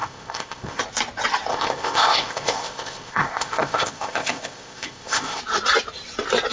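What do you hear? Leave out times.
Cardboard box being opened and handled: scattered light clicks and scrapes of the card flap.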